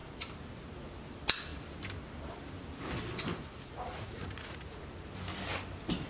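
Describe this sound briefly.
Brother Stellaire sewing machine.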